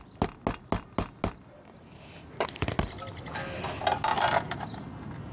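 Claw hammer tapping on asphalt roof shingles to sound out a rafter, seven quick light strikes at about four a second that stop just under one and a half seconds in. Then a few light clicks and handling noise as the metal flashing plate is moved into place on the shingles.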